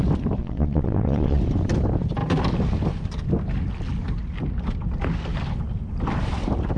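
Wind buffeting the microphone aboard a sailboat under way: a steady low rumble with gusts of rushing noise, the strongest near the end.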